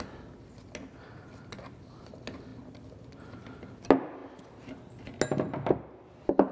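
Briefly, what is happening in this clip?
A hex key working the set-over adjusting screws of a cast-iron lathe tailstock.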